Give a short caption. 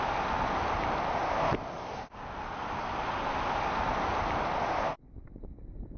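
Steady rushing of wind on the microphone and road noise as a small bike coasts fast downhill.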